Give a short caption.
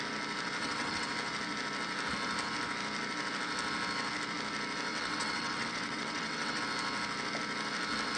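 Pampered Chef electric ice cream maker's motor running steadily, turning the beater in the frozen bowl while custard mix is poured in through the lid: an even mechanical hum.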